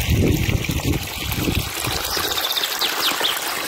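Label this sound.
stream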